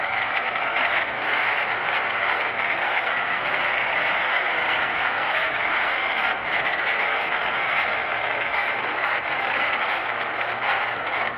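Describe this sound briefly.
Motorcycle running at a steady cruising speed, its engine sound mixed with road and wind noise, heard from a camera mounted on the bike. The sound is a steady, unbroken rush with a faint low hum underneath.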